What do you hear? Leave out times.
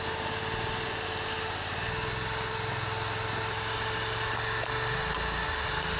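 Off-road buggy's Suzuki GSX RF600 four-cylinder motorcycle engine idling, its low note shifting a little, with a few light clicks.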